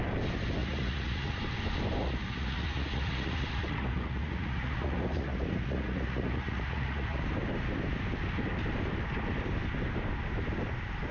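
Steady wind buffeting the microphone of a camera riding with a group of road bicycles at speed, a constant low rumble of moving air.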